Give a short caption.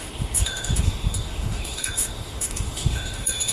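Wind chime tinkling: scattered high, ringing tones, with a few sharp clicks.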